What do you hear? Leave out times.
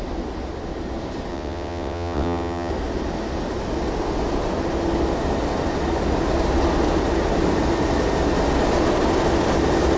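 Class 37 diesel locomotives, their English Electric V12 engines running, hauling a test train past and getting steadily louder as they come alongside.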